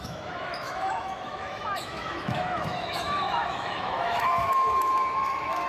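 Basketball game on a hardwood gym court: the ball bouncing, sneakers squeaking in short bursts, and voices in the gym. Near the end a high squeal is held for about two seconds.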